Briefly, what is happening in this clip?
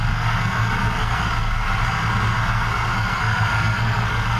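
Luscombe light aircraft's piston engine and propeller running steadily in cruise flight, with wind rushing over the externally mounted microphone.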